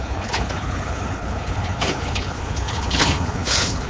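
Heavy truck's diesel engine running steadily with a low rumble, with a few short hisses about two, three and nearly four seconds in.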